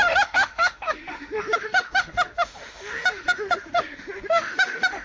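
Loud, hearty laughter close to the microphone: quick repeated "ha" pulses about four or five a second, in several runs with short breaths between.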